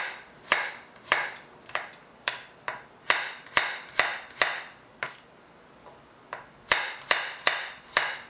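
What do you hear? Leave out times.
White ceramic knife slicing garlic cloves on a wooden cutting board.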